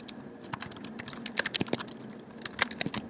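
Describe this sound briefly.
Typing on a computer keyboard: irregular runs of key clicks broken by short pauses.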